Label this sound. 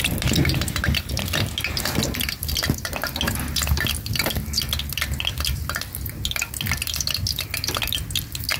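frying oil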